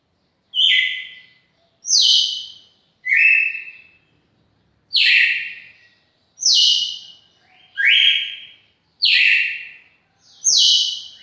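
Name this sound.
cardinal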